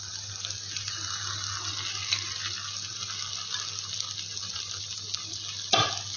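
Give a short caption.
Egg and pounded aromatics sizzling in hot oil in a wok while being stirred and scraped with a metal spatula, with frequent sharp clicks and scrapes of the spatula against the wok.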